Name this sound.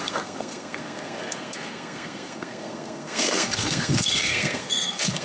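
handling noise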